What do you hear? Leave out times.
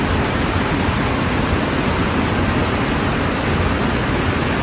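Waterfall and mountain torrent rushing through a narrow rock gorge: a loud, steady rush of water.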